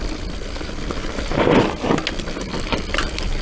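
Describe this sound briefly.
Orbea Rallon enduro mountain bike ridden fast down a rocky dirt trail.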